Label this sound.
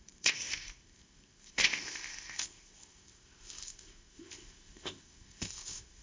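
handling noise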